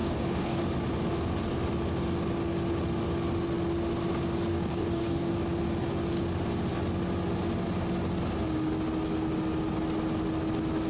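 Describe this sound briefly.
Volvo B7TL double-decker bus's engine cooling fan whining steadily over diesel engine and road noise, heard inside the lower deck.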